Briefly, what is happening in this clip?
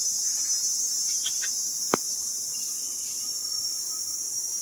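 Insects chirring steadily at a high pitch.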